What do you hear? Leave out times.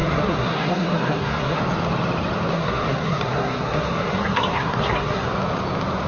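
Steady rushing of river water with a low steady hum beneath it, and a few brief high chirps here and there.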